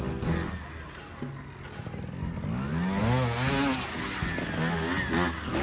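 Trials motorcycle engine blipped hard as the rider climbs a rocky step: the revs rise sharply about halfway through, fall away, then rise and fall again in quick bursts near the end.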